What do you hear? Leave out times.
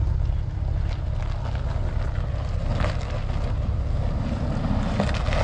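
Wind buffeting the microphone in a steady low rumble, with scattered faint clicks and ticks.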